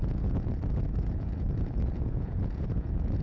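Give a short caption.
Wind buffeting the microphone of a camera on a bicycle moving fast along a road.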